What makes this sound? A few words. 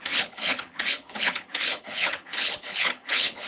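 hand plane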